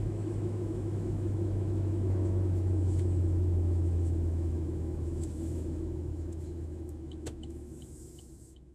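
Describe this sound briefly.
Car engine and road noise heard from inside a moving car.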